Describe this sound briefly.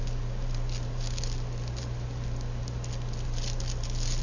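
Necklace of small flat discs clicking and rattling against each other as it is untangled and shaken.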